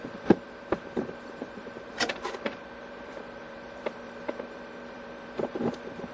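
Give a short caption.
Small clicks, taps and rustles of hands handling capacitor leads, solder wire, the soldering iron and the circuit board in a metal helping-hands clamp. The sounds come in scattered clusters over a faint steady hum.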